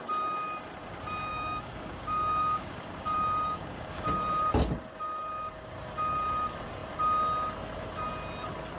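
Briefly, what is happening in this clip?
Volvo semi-tractor's diesel engine running while it backs under a trailer.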